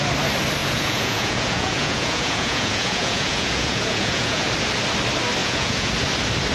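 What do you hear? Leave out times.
Sudden heavy downpour: a dense, steady hiss of rain.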